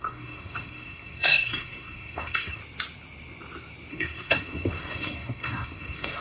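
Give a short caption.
A metal fork clinking and scraping against a bowl in scattered short knocks, with chewing in between.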